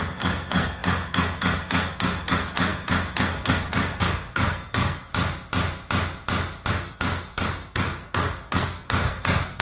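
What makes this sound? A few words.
hammer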